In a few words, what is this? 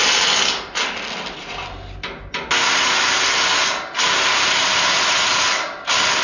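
power tool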